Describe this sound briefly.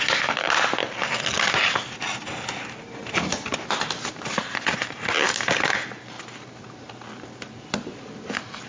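Stickers being peeled off a glossy sticker sheet and its backing paper handled, a crackly paper crinkling in repeated bursts with short quiet spells between.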